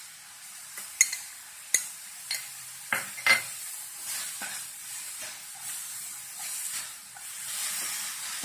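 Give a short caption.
Grated raw papaya frying in ghee in a nonstick pan: a soft, steady sizzle.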